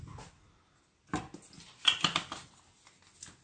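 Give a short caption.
Kitchen handling: scattered knocks and clatter of a seasoning shaker and a wooden spoon against a plastic bowl of raw chicken wings.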